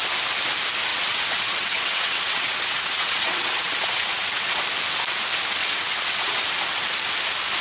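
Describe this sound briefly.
Steady rain falling, an even hiss with scattered sharper drop taps.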